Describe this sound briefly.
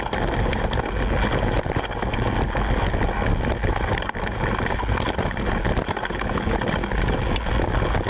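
Wind buffeting and rattle on an action camera mounted on a mountain bike riding a rough hill trail.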